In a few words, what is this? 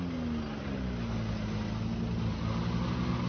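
vehicle engine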